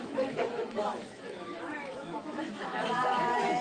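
Several people talking at once: overlapping chatter, with one voice growing louder near the end.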